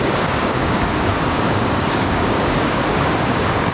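Steady rush of a river's current, running high and muddy after rain, an unbroken loud wash of water with no separate splashes.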